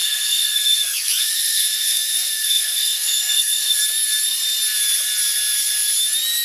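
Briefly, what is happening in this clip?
Electric hand planer running with a steady high-pitched whine while shaving down a high spot on an old weathered board.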